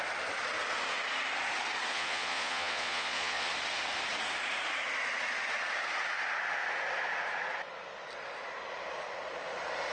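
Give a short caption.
High-speed trains passing at speed on electrified main line: the rush of wheels on rail and air from InterCity 225 sets (Class 91 locomotive and Mk4 coaches), in several cut-together passes.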